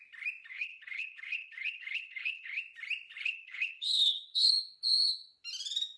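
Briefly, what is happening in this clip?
Caged wambi mini singing loudly and continuously.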